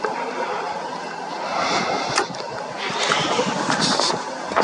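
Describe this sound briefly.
Handling noise from a camera on a tripod being adjusted.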